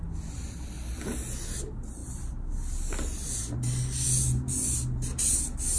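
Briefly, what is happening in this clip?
Copic W2 marker's chisel nib rubbing across Bristol paper in many short strokes, a soft hissing scrape that starts and stops with each stroke, over a low steady hum.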